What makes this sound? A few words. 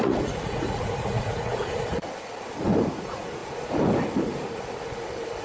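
chain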